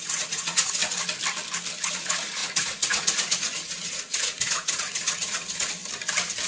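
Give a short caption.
Wire whisk beating a thin liquid mixture in a stainless steel bowl: rapid, steady clicking of the wires against the metal with a wet swishing.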